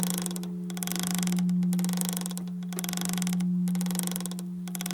Randonnai (Orne)
Église St-Malo
la volée
Normandie, France métropolitaine, France, 16 October